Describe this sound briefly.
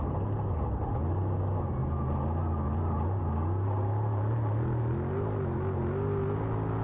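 Dirt late model race car's V8 engine heard from inside the cockpit while lapping a dirt oval.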